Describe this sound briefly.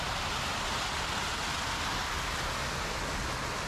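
A small artificial waterfall pouring over a rock cascade into a pond, making a steady rush of water with no let-up.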